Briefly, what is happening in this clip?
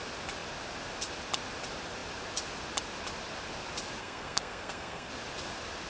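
Sperm whale echolocation clicks recorded on a deep-water hydrophone.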